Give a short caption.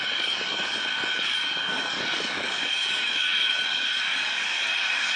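English Electric Lightning T5's twin Rolls-Royce Avon turbojets running as the jet taxis along the runway.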